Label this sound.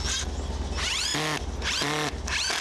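engine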